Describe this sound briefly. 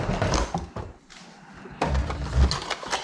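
Chef's knife sawing through a bagel on a plastic cutting board, with scraping strokes and a few knocks.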